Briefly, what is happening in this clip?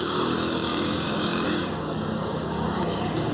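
Men's voices talking over steady outdoor street noise with vehicle sounds, broken by a few short knocks.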